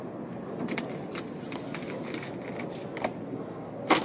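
Stretch-wrap machine running with a steady mechanical noise and scattered crackling clicks, then one sharp knock about four seconds in.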